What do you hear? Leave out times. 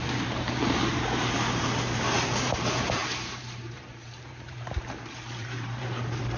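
Pool salt poured from a 40-pound bag into swimming-pool water.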